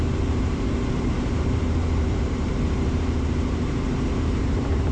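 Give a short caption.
Light helicopter in cruising flight heard from inside the cabin.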